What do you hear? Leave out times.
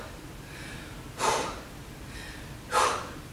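A woman breathing hard through push-up reps.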